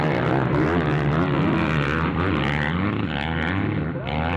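Motocross bikes racing past, their engines revving up and down as the riders work the throttle through the turns, several engines overlapping.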